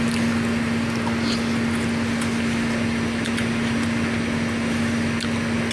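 Steady machine hum over a low hiss, with a few faint short clicks about halfway through and near the end.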